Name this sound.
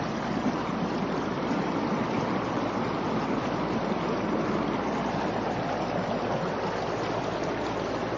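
flowing water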